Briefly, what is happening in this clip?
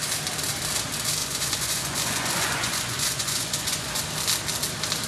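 Robotic MIG welding arc crackling and sizzling continuously as the torch lays a weld. A few louder sputters stand out.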